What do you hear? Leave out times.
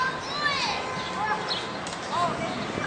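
Children's voices calling out in the background, a scatter of short high-pitched calls over a steady outdoor hum.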